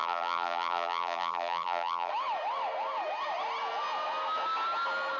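Several ambulance sirens sounding at once as the ambulances drive past. A fast yelp, sweeping up and down about three to four times a second, runs over a slower rising and falling wail. The yelp stops about three and a half seconds in, leaving the wail.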